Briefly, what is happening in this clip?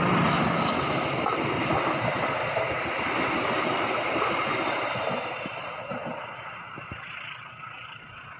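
Box-nose diesel locomotive hauling a passenger train passes close by.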